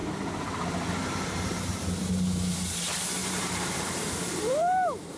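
A South West Trains Class 444 electric multiple unit runs close past the platform, its rushing noise building to a peak about three seconds in, over a steady low hum. Near the end a child shouts "Woo!".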